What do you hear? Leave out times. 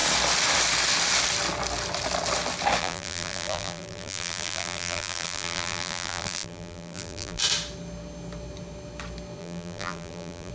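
A thin plastic carrier bag crinkling and rustling as a cardboard takeout box is handled and unwrapped.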